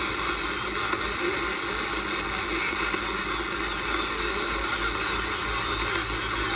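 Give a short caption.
Static and hiss from a wartime R109T valve shortwave receiver's loudspeaker, tuned to the 80 m band between transmissions.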